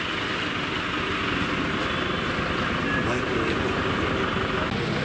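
Busy street ambience: steady traffic noise with voices in the background.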